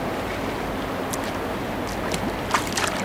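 Shallow river flowing steadily over rocks, with a few faint clicks scattered through it.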